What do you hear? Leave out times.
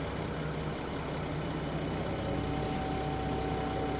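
Diesel engine of the Shoreline Suncruisers bus 27 (J800 SSB), heard from the rear seats: it runs steadily under way with scattered rattles from the body and fittings.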